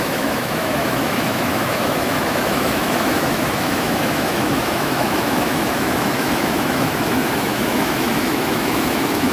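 Fast, shallow creek water rushing over rocks and boulders, a steady wash of noise.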